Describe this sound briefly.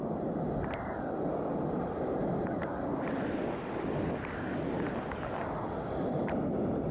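Whitewater rushing loudly through a cascade under a logjam, a steady deep wash of noise.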